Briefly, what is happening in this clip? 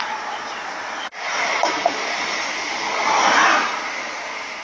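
Scattered single clicks from the keypad buttons of a Foxwell AutoMaster Pro handheld OBD scan tool as its menus are stepped through, some coming in quick pairs, with faint swells of background noise between them.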